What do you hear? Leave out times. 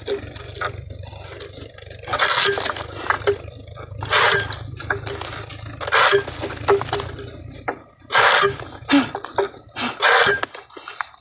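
Lever-operated sugarcane bud cutter chopping cane stalks into short single-bud setts.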